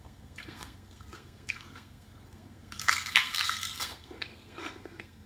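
A person chewing a mouthful of fresh lettuce wrap: faint wet chewing at first, then a loud burst of crunching about two and a half seconds in that tails off over the next second.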